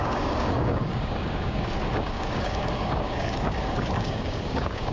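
Wind buffeting the microphone of a camera on a moving road bike, a steady rumble mixed with tyre noise on the tarmac; an oncoming car swishes past near the start.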